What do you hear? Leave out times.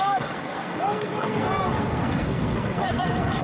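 Soccer players shouting and calling to each other across the pitch.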